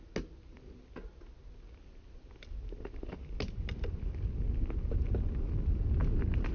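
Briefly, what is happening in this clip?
Giant Trance mountain bike rolling down a dirt singletrack: sharp clicks and rattles from the bike over bumps.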